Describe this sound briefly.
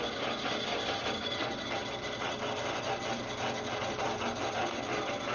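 Drill press running with a steady motor hum while its bit cuts holes through an aluminum plate into a sacrificial wood block beneath.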